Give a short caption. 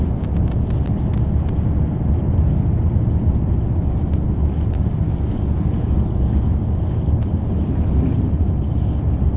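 City bus driving, heard from inside the passenger cabin: a steady low rumble of engine and road noise, with a few brief knocks or rattles.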